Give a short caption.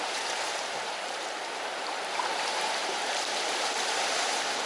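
Sea waves washing steadily against the tetrapods and rocks at the foot of a breakwater, a continuous surf wash.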